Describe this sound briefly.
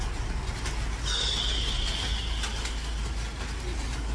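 Outdoor city street noise: a steady low rumble of traffic.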